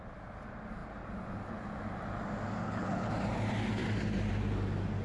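A motor vehicle driving past: its engine hum and tyre noise swell, are loudest about four seconds in, then fade away.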